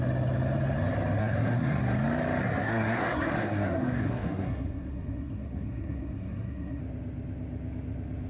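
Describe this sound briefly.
Off-road rock buggy's engine running steadily at low revs while it sits on a steep dirt climb.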